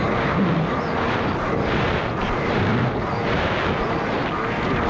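Jet ski engine running steadily under way, heard as a loud, even rush of noise with no let-up.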